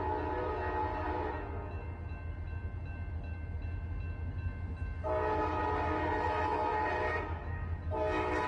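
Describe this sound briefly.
CSX local freight locomotive's multi-chime air horn sounding three long blasts.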